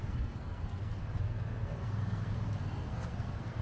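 Steady low rumble of road traffic beside the seafront, with no distinct single events.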